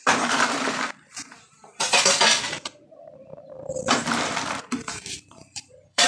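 Metal shovel blade scraping across a ceramic-tiled floor as it scoops up loose potting soil, four scrapes about two seconds apart.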